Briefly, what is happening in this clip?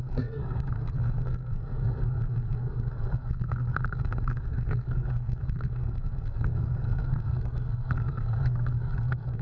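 A cyclocross bike ridden at race speed, with steady heavy wind rumble on the microphone.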